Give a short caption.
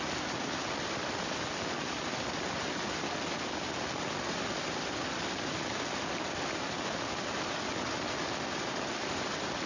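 Steady rain falling on a garden's broad-leafed plants and foliage: an even, unbroken hiss.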